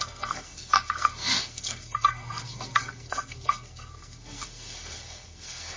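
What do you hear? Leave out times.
Bolt being turned by hand into the primary clutch of a UForce 1000, started carefully across an air gap into the next set of threads.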